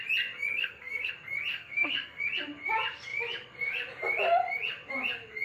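Cockatiel calling: a fast, steady run of short chirps, each falling in pitch, about three a second, with a couple of lower gliding notes in the middle.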